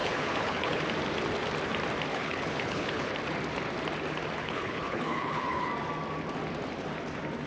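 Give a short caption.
Audience applauding in a large arena.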